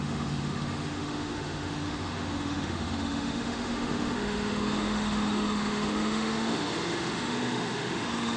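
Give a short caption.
Heavy diesel truck engine running under a heavy load of logs.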